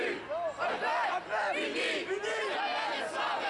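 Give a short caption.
A crowd of marchers shouting slogans together, many voices overlapping.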